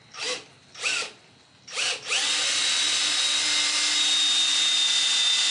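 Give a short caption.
Cordless drill boring into a wooden tomahawk handle: a few short trigger blips.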